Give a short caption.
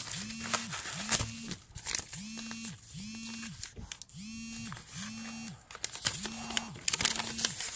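Paper padded mailer being slit open with a folding knife and handled, crinkling and tearing in irregular rustles.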